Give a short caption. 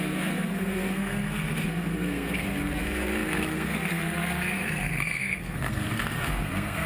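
A jokkis (folkrace) car's engine heard from inside its stripped, caged cabin, revving up and dropping again and again as the driver works the throttle and gears through the race.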